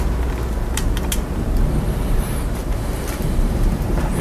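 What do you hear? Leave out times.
Handling noise as a flexible plastic bridge girder plate is turned in the hand.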